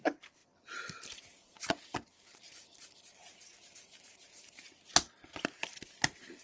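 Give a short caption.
Plastic wrapper of a Bowman baseball jumbo card pack crinkling and being torn open, in three long bouts of crackling with short pauses between.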